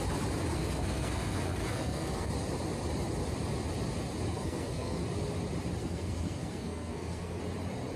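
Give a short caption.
Heavy work vehicle pushing through deep floodwater: low engine rumble under a loud rush and splash of water.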